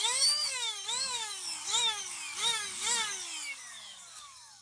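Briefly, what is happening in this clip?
Canless Air O2 Hurricane cordless electric air duster blowing.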